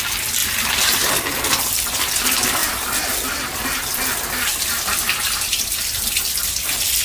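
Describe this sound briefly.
Water running from a tap and splashing as a large leaf is rinsed under the stream and shaken, water spattering onto the tiled floor.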